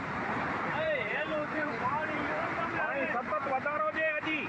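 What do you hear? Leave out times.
Steady rush of fast floodwater pouring over a road bridge.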